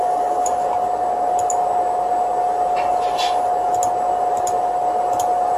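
Computer mouse clicking about eight times, several of the clicks in quick pairs, over a steady high-pitched hum. A brief soft rustle comes about two and a half seconds in.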